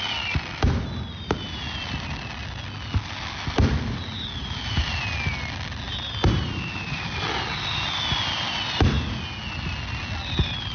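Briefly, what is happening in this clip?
Aerial firework shells bursting at a distance.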